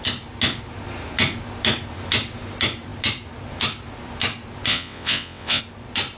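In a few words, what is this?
hammer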